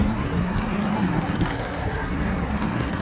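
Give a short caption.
Steady rumble of road traffic from the neighbouring highway bridge, mixed with wind buffeting the microphone.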